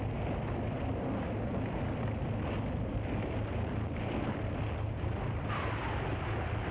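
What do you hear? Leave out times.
Storm at sea on an old film soundtrack.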